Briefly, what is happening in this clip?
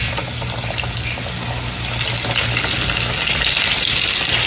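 Coated pieces of redfish sizzling in hot oil in a frying pan, with many small pops.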